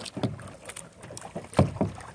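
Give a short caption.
Double-bladed kayak paddle strokes: water swishing and splashing off the blades.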